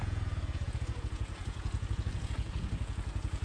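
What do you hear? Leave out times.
A vehicle engine running at low revs, its firing pulses distinct and even.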